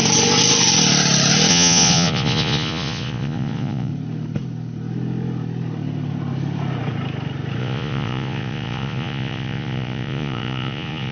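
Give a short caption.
Small motorcycle engine running steadily at low revs while carrying a load of logs on a rough dirt track.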